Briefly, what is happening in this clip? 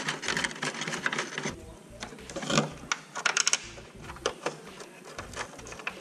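Ratchet wrench clicking in short rapid runs with brief pauses, as a nut and washer are tightened on a loose exhaust heat shield whose bolt hole had worn through and let it rattle.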